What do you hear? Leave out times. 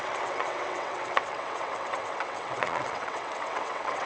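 VW T5 California van crawling along a rough, unpaved dirt track: a low engine hum under steady tyre and road noise, with scattered knocks and rattles as the van goes over the stony, rutted surface.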